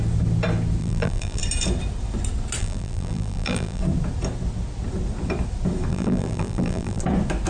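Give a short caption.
Metal parts clicking and knocking as they are handled and screwed together: a steel linear rail rod, aluminium blocks and an aluminium flat bar, with hex keys turning screws.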